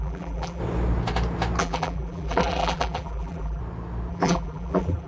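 A handful of separate sharp clicks and light knocks from small coffee equipment being handled and set down, with a short scrape about two and a half seconds in, over a faint steady hum.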